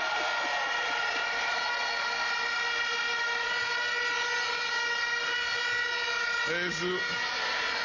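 A loud, steady horn-like blare held at one fixed pitch for about seven seconds, with no rise or fall.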